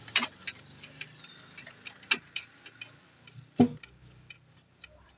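Sharp clicks and knocks of plastic and metal parts being handled inside a Xerox 5855 photocopier while its corona assembly is taken apart, with three louder knocks among lighter ticks. The sound cuts off abruptly near the end.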